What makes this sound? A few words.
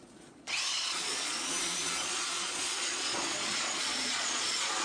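power tool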